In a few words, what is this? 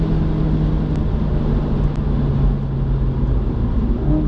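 car engine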